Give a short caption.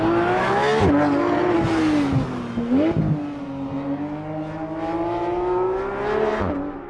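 Porsche 911 GT3 RS's naturally aspirated flat-six engine revving hard, its pitch climbing and dropping again and again through gear changes.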